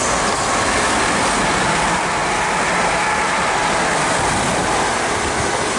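A South Western Railway electric multiple unit running through the station without stopping: a steady loud rush of wheel and rail noise as it passes close by.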